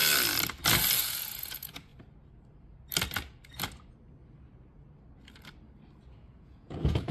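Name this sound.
power ratchet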